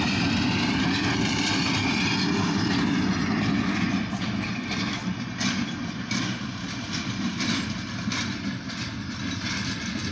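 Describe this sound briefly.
Diesel switcher locomotive and freight cars rolling slowly past.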